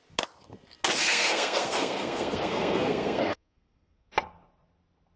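Stugna-P anti-tank guided missile launches. A sudden loud blast is followed by a rushing noise that lasts about two and a half seconds and cuts off abruptly; a short sharp report comes a second later, and the loudest bang starts just before the end.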